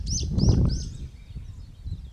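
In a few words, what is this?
wind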